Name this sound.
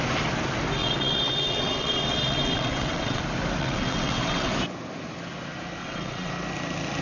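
crane engine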